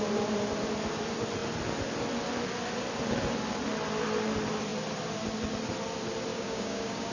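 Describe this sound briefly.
A pack of four-cylinder dirt-track race cars running under green, their engines blending into a drone of several pitches that rise and fall.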